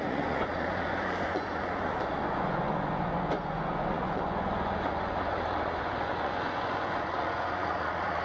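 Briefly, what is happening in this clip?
A Class 158 diesel multiple unit running into the platform: wheels on the rails and its underfloor diesel engines grow louder as it draws near and passes close by, with a few sharp clicks from the wheels.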